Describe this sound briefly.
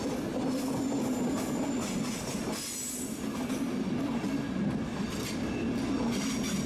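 Passenger coaches of an ÖBB night train rolling through the station throat.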